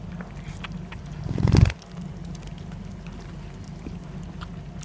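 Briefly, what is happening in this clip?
Kittens lapping cat milk from a bowl: faint small wet clicks throughout.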